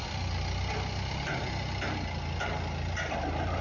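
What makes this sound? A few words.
forklift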